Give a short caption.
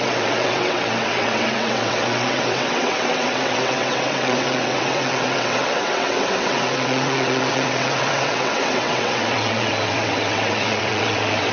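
Motorized backpack sprayer running steadily as it blows Stalosan disinfectant powder through its outlet tube over the bedding. A constant low motor hum, which dips briefly a few times, sits under a loud, even rush of air.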